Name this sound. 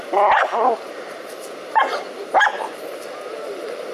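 dog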